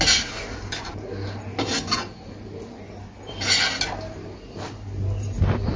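A few brief rubbing scrapes, about four spaced a second or two apart, as a ceramic serving bowl of curry is handled, over a low steady hum.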